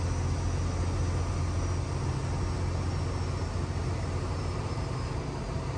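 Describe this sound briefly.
Cab noise of a 12-valve Cummins diesel in a 1970 Ford F250 cruising at highway speed while towing a trailer.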